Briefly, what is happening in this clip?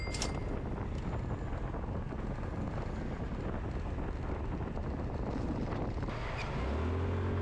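Motor scooter riding through city streets: steady wind rush on the microphone over low road and engine rumble.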